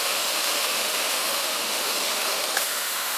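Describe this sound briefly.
5-inch gauge Sweet Pea live-steam locomotive running along the track.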